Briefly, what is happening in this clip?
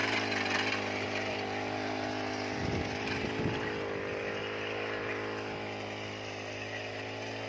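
Honda four-stroke brush cutter engine running steadily at high speed, driving a weeder attachment through dry soil. Its pitch wavers slightly as the head digs in, with a few sharp ticks along the way.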